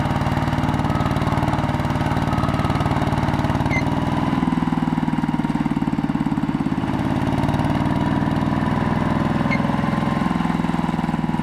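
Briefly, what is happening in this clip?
Single-cylinder diesel engine of a two-wheel walking tractor running steadily under load while the tractor is bogged in deep mud with a loaded trailer.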